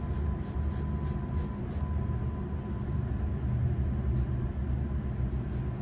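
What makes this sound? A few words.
pencil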